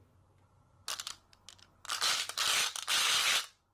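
Marbles clattering in a plastic measuring cup: a short rattle about a second in, a few light clicks, then a dense rattle of about a second and a half that cuts off shortly before the end.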